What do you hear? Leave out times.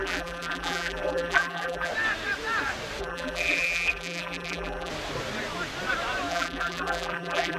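Players calling out to each other across a football ground.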